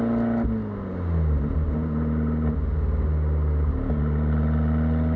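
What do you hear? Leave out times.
Fiat Abarth 595's 1.4-litre turbocharged four-cylinder exhaust, heard from beside the rear number plate, as the car accelerates hard through the gears.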